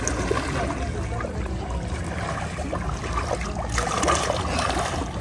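Lake water sloshing and trickling around a person wading in, her legs and dipping hands stirring the water, over a low steady rumble.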